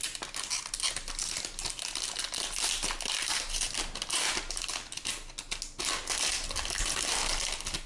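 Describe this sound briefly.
Foil trading-card pack wrapper crinkling and tearing as it is handled and ripped open by hand.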